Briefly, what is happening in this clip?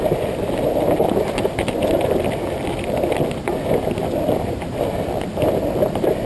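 Mountain bike rolling along a gravel double-track: a steady rumble of tyres on loose gravel, with frequent short clicks and knocks from stones and the rattling bike.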